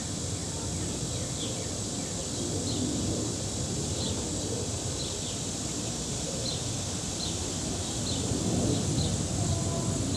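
Small birds giving short, high chirps about once a second over a steady high-pitched insect drone and a low rumble.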